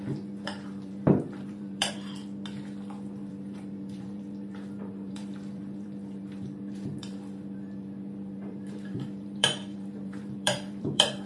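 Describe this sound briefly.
Metal spoon clinking against a glass mixing bowl and dish while a yogurt salad is mixed.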